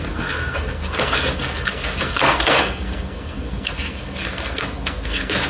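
Hands pressing and handling EVA foam craft pieces while gluing a leg on. Scattered soft rustles and a few short sharp crackles, the clearest about two and a half seconds in, over a steady low hum.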